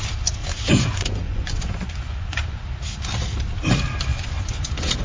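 Scattered light clicks and knocks of hands working a sensor connector and shifting the loosened upper intake manifold of a Ford 460 V8, over a steady low rumble. Two brief falling sounds come about half a second in and about three and a half seconds in.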